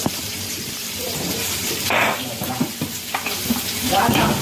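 Kitchen handling sounds as spice powder is spooned onto cut raw mango in a metal bowl: a sharp click, then short scraping and rattling strokes.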